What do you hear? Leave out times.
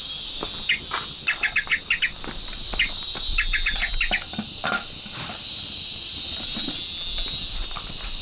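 Steady, high-pitched insect chorus, with frequent short bursts of chirps or ticks over it.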